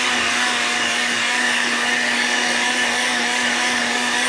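Countertop blender motor running steadily, puréeing a thick green sauce of spinach, milk and cheese. It makes a loud, even hum with a whine above it.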